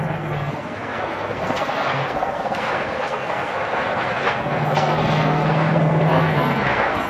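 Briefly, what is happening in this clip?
African elephants splashing and wading in a waterhole, the water sloshing and spraying in a continuous run of splashes.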